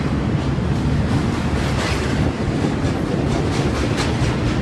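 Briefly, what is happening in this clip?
A diesel-hauled double-stack intermodal freight train approaches and passes.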